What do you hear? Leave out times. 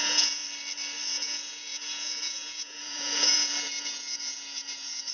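Wood lathe rough-turning a square block of clear acrylic (Perspex): a hand-held turning tool scrapes and chips at the spinning corners.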